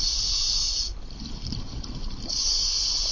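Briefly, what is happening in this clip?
Scuba diver breathing through a regulator underwater.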